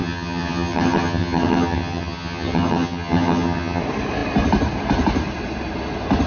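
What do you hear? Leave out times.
A railway train rolling past.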